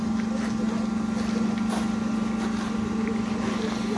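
A steady low mechanical hum, with a faint sharp click about two seconds in.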